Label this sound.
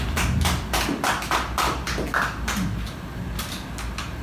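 taps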